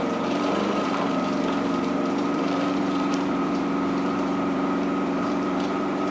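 Bottom-load water cooler's bottle pump running with a steady hum while the cold side is primed, drawing water up from the bottle. It is noisier at this stage, before the water reaches it.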